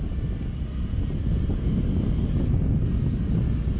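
TVS Apache RTR 200 4V's single-cylinder engine pulling as the motorcycle accelerates, mixed with wind buffeting the microphone. The sound grows louder about a second in.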